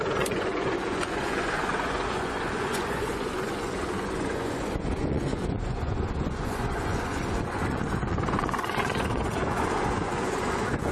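Steady rumble of a car driving slowly along a road, with wind on the microphone at the open window.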